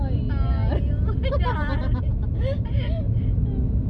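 Voices of people in a moving car, speaking or chanting in short bursts, over the steady low rumble of road and engine noise in the cabin.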